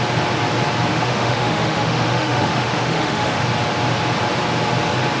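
CWI-DAC1400 shop air cleaner running at full speed: a steady rush of air from its fan with a low hum under it.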